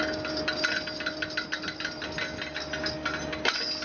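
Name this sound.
trawl chain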